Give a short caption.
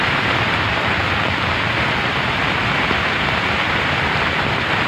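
Heavy rain and cars driving through a flooded road make a steady rushing noise.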